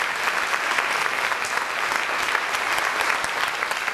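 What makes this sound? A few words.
audience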